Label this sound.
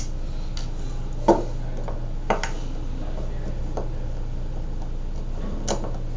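hex key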